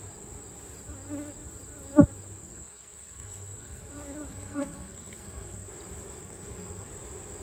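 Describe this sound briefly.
Honeybees buzzing around an open hive, under a steady high-pitched insect trill.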